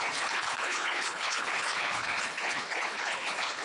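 Audience applauding, many hands clapping at a steady level throughout.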